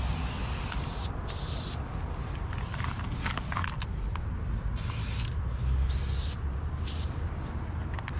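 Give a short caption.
Aerosol spray paint can hissing as graffiti is sprayed: many short bursts with brief breaks between them.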